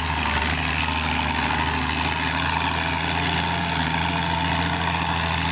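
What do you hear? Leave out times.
Antique farm tractor engine running hard and steady as it pulls a weight-transfer sled down the pulling track.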